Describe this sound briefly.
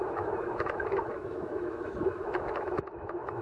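Underwater sound picked up through a camera's housing.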